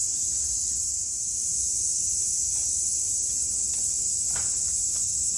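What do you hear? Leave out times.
Steady, continuous high-pitched insect chorus droning without a break, with a few faint clicks and rustles.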